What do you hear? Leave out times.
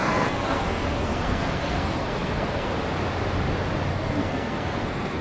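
Ocean surf washing onto a sandy beach in a steady hiss, with wind buffeting the microphone.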